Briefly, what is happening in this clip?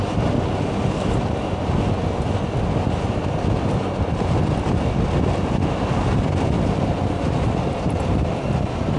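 Maxi-scooter riding at about 46 km/h in town: a steady engine drone under wind rushing across the microphone, with road noise.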